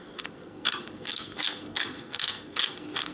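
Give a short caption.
Small hand-held carving blade scraping a tagua nut (vegetable ivory).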